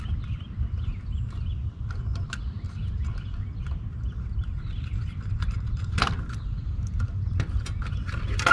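Birds chirping on and off, over a low steady rumble, with sharp clicks and taps from wires and connectors being handled in the heat-pump condenser's control panel; the loudest click comes about eight and a half seconds in.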